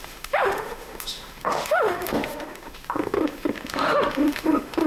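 Four-week-old toy poodle puppies yipping and squealing as they play. There are a couple of short sliding calls, then a quick string of little yaps toward the end.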